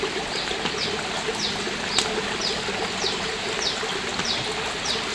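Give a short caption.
Steady trickle of water pouring into a fish pond.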